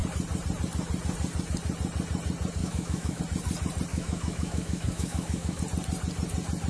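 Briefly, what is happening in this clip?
A small engine idling steadily.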